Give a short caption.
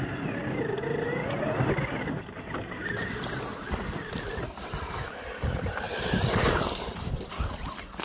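Electric motor of an LC Racing EMB-WRC RC rally car, converted to rear-wheel drive, whining and rising and falling in pitch with the throttle, over the scrabble of its tyres on dirt and gravel.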